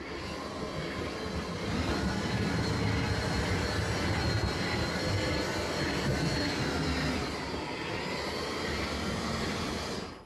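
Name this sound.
camera motor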